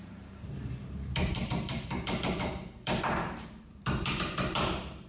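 Small hammer tapping wooden plugs into the screw holes of a wooden wall rail. Quick runs of light taps start about one and a half seconds in and come in three or four bursts.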